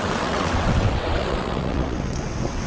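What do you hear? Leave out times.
Sea surf washing onto a rocky, pebbly shore, with wind buffeting the microphone as a low rumble.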